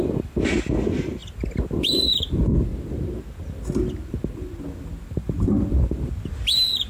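Red canary giving three short whistled chirp calls, each rising then dropping in pitch: one at the start, one about one and a half seconds in and one near the end. Irregular low rumbling and bumps run underneath.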